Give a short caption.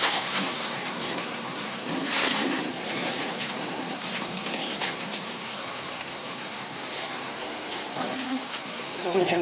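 Young Bichon Frise puppies whimpering.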